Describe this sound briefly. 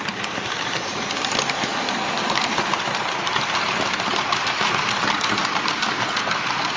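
Märklin H0 model freight train running on metal M-Track, its wheels rumbling with many sharp clicks over the rails.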